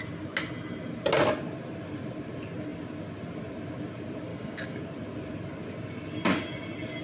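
An egg knocked against a stainless steel mixing bowl and broken into it: a sharp knock about one and a half seconds in, with lighter clicks around it and another knock near the end, over a steady background hum.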